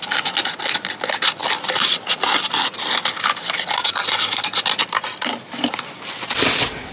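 Scissors cutting through cardboard: a long run of short, irregular snips that stops shortly before the end.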